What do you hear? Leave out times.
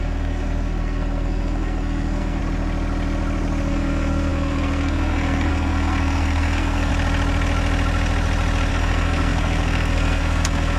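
John Deere 2025R compact tractor's three-cylinder diesel engine starting up and settling into a steady idle.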